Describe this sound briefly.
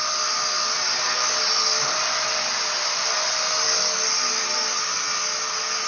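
Battery-electric Walkera V120D02S micro RC helicopter in flight.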